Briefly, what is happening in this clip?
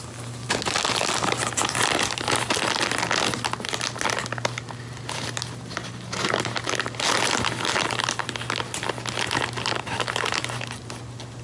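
Plastic crinkling and crackling as blue nitrile gloves are pulled on and a zip-top bag of slime is handled.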